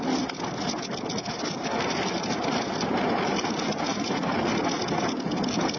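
Street noise picked up by a camera moving along a city street: a steady rushing noise dense with rattling and crackling clicks.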